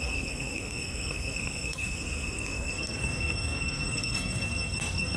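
Insects droning in one steady high tone, with scattered sharp clicks and a single louder snap about one and a half seconds in.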